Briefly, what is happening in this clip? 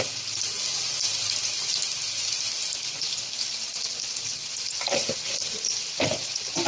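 Potato cubes frying in oil in a metal kadai: a steady sizzle, with the spatula scraping and tapping against the pan as they are stirred.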